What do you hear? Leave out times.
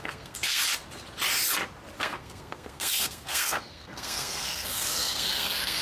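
A small 80CrV2 carbon-steel knife blade slicing through a sheet of paper.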